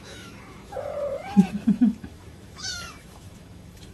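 Kitten meowing several times in short, high-pitched calls.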